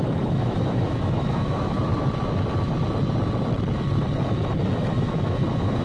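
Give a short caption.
Kyosho Mini Inferno 1:16 electric RC buggy at speed: a loud rush of tyre and wind noise with a thin whine from its brushless motor and gears that slowly rises and falls in pitch.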